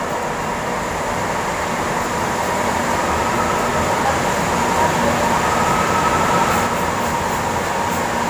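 Metro train running loud and steady at an elevated station platform, swelling to its loudest around the middle, with a faint steady whine.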